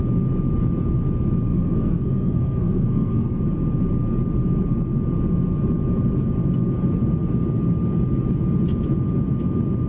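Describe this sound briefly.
Jet airliner cabin noise on final approach, heard from a window seat beside the wing-mounted engine. A loud, steady low rumble of engines and airflow, with one constant high-pitched whine running through it.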